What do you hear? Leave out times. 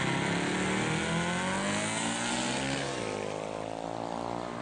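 Several pre-1970 racing motorcycles ride past one after another, engines revving up as they accelerate out of the corner.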